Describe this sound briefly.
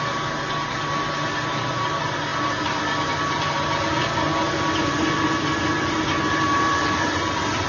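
A 2007 SCS Automaberg Easy Fly front edge cutting machine running steadily.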